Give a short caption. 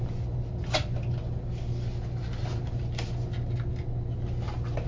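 A small cardboard box being pulled out and opened by hand.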